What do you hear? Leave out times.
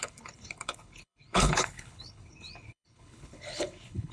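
Birds chirping with scattered knocks and clunks of someone climbing into a backhoe cab.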